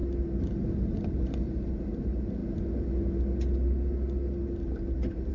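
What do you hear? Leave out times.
Car engine and tyre rumble heard from inside the cabin while driving at a steady pace.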